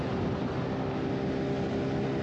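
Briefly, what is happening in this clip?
Honda Navi scooter's small air-cooled single-cylinder engine running at full throttle near its top speed, about 50 mph, under heavy wind rush.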